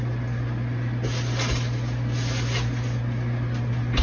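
Steady low hum of a kitchen beside a pan of fried rice on the stove, with soft hissing twice in the middle. A single sharp knock sounds near the end.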